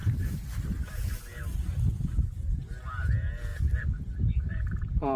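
Wind rumbling on the microphone, with a few short fragments of a man's voice, the clearest a rising syllable near the end.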